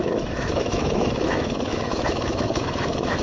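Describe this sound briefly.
KTM enduro dirt bike engine running on a rocky trail, the revs rising and falling with the throttle.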